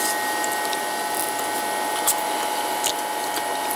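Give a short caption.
Steady mechanical whirring with a constant high hum, and a few light clicks of a fork on a plate.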